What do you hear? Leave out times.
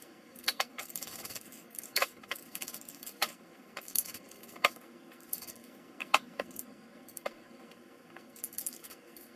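Irregular sharp clicks and rattles of spray-paint work, from spray cans and a crumpled plastic bag being handled, over a steady low hum.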